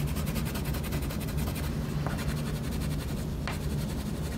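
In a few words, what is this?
crayon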